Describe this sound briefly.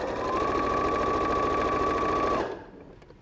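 Electric sewing machine running a straight stitch through fabric layered on wadding, in about four runs that each speed up to a steady pace and stop suddenly. There are small clicks and knocks in the pauses between runs.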